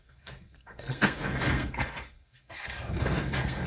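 Rustling handling noise with a light knock, in two stretches of a second or so with a brief pause between.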